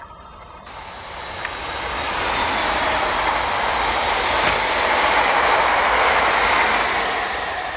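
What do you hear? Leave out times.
Electric multiple-unit passenger train, two units coupled, passing close by.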